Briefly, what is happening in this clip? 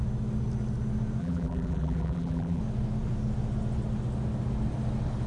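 Tram running: a steady electric hum of two low held tones over a rumble.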